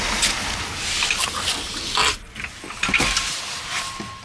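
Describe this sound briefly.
Getting into a Tesla: door and handling clicks and knocks over a low outdoor rumble.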